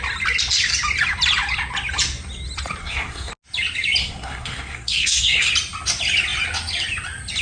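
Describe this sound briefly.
Budgerigars chattering: a steady stream of warbling chirps and short squawks, with several louder bursts.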